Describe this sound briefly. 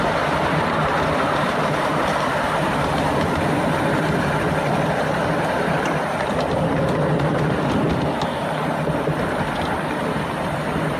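A 7¼-inch gauge ride-on miniature railway train running steadily along its track, the carriage wheels rumbling and clicking on the rails.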